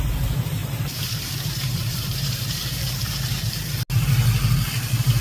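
Small waterfall running down a rock face after rain, a steady splashing under a heavier low rumble. The sound drops out for an instant about three and a half seconds in, then carries on.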